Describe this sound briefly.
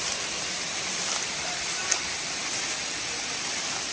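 Steady rush of flowing water from a rocky forest stream.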